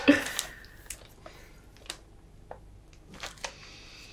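A small wrapped gift being handled: a short paper rustle just after the start, then a few scattered faint clicks and rustles.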